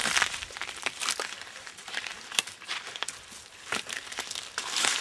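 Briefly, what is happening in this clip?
Footsteps crunching and rustling through leaf litter and twigs on a woodland floor, in irregular bursts with a few sharp snaps.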